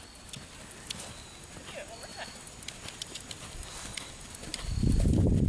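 A horse cantering on arena sand. The hoofbeats are faint and muffled at first, then from about four and a half seconds in turn into a loud, low, uneven thudding as the horse passes close.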